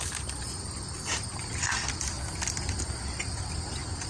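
A few faint crunches and clicks of a snack being bitten and chewed, over a steady low outdoor background rumble.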